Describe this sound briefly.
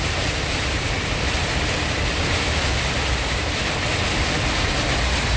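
Heavy rain beating on a moving car in a storm, heard from inside the cabin, mixed with wind buffeting and tyre spray on the wet road: a steady rushing noise over a deep rumble.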